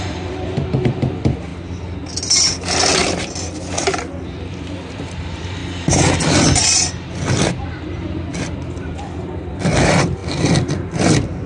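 A rough stone scraped and shifted over gritty wet concrete and set under a CPVC water pipe: several short, rasping scrapes about a second apart, over a faint steady low hum.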